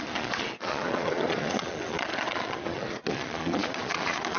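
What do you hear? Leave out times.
Skateboards rolling on asphalt, with many sharp clacks of tails popping and boards landing as flatground tricks are tried.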